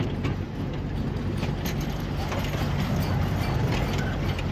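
Small park train running: a steady engine hum with scattered clacks and rattles from the open carriages.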